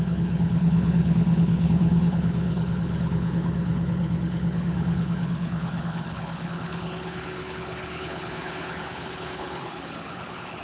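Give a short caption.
A Toyota Tundra pickup's engine idling steadily.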